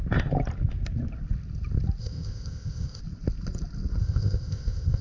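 Underwater ambience heard through a camera housing: a continuous muffled low rumble with scattered sharp clicks, and a brief louder rush of noise near the end.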